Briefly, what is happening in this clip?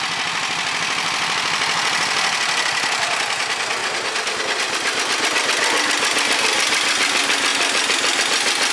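John Deere 50's two-cylinder engine running with a steady, evenly spaced exhaust beat as the tractor drives.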